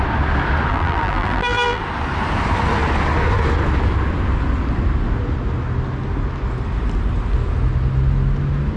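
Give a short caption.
Street ambience.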